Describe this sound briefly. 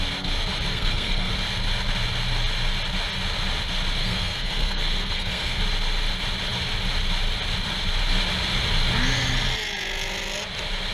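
Car engine running under way with steady wind and road noise on a hood-mounted microphone.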